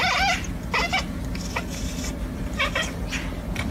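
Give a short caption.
Domestic cat making a string of short, faint chirping calls.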